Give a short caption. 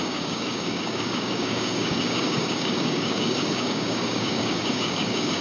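Steady outdoor ambience on a golf course: an even hiss with no distinct events.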